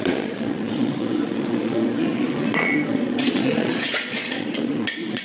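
Behind a cafe counter: sharp knocks and ringing clinks of metal and dishes, with a short hiss between about three and a half and four and a half seconds in, over a steady background murmur.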